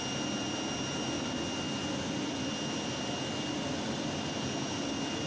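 Automatic flatbed CNC cutting table running as its cutting head travels over a printed sheet: a steady rushing machine noise with a constant high whine.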